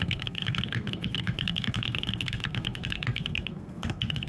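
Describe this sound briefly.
Fast, continuous typing on a custom mechanical keyboard with lubed, spring-swapped Black Cherry Pie switches in an FR4 half plate and GMK keycaps, a dense stream of keystroke clacks with a brief pause now and then.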